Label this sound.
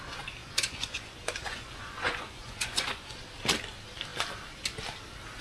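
footsteps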